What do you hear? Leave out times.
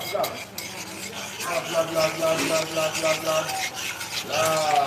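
A metal spoon stirring in a stainless steel pot, clinking and scraping against the sides with many small clicks, while a blended liquid is poured in.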